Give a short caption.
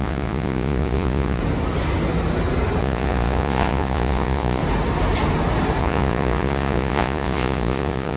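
Subway train running.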